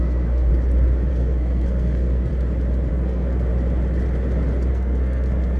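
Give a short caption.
Vehicle interior noise while driving on a highway: a steady low engine drone with tyre and road noise.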